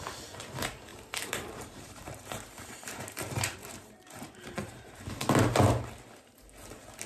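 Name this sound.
plastic packaging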